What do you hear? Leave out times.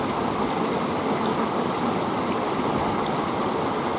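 Steady rush of flowing river water, even and unbroken.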